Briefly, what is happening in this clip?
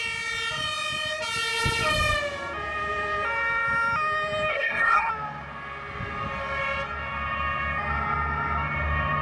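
German two-tone emergency sirens (Martinshorn) from a fire engine and an ambulance on an emergency run, several horns sounding their alternating high–low notes at once, out of step and at different pitches.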